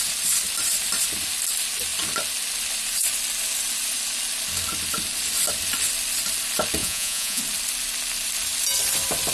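Indian jujubes and lumps of jaggery and sugar sizzling in hot oil in a pan, with a steady hiss. A metal spoon stirs them and clinks against the pan a few times.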